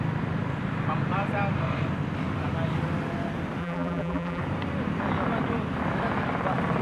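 Hand tractor's engine running steadily with a low drone as it works a muddy field, with faint voices now and then.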